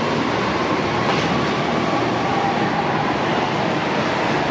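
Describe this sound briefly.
Go-karts lapping an indoor track: a steady, loud mix of kart motors and tyre noise, with a whine that slowly rises and falls in pitch.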